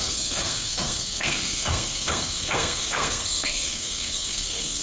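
Steady background hiss of the recording, with about six faint, short clicks in the first four seconds.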